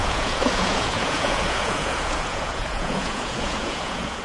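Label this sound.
ocean waves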